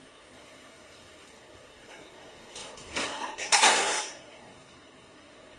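Steel kitchen utensils clattering: a couple of sharp knocks about two and a half seconds in, then a short burst of pots and spoons clanking together about a second later.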